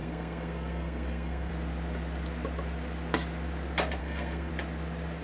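Steady electric motor hum, with three sharp knocks a little over halfway through.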